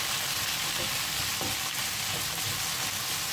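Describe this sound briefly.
Diced potatoes sizzling in butter in a non-stick frying pan, with a wooden spatula scraping and knocking against the pan now and then as they are stirred.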